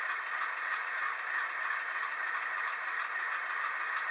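LokSound sound decoder in an HO-scale Bowser ALCO C-628 model locomotive playing its diesel idle through the model's small speaker while the model stands still. The sound is steady, thin and noise-like, with little bass.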